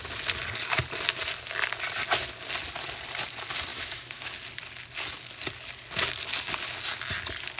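Packaging and paperback books being handled: irregular crinkling and rustling with scattered sharp crackles, as manga volumes are unpacked.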